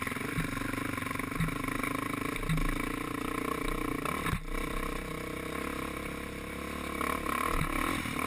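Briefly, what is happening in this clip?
ATV engine running under way on a rough dirt trail, with knocks and rattles from the machine jolting over rocks and ruts.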